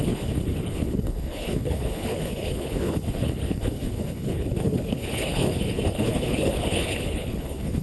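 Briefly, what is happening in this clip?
Wind rushing over the microphone of a head-mounted camera on a downhill ski run, a steady low rumble.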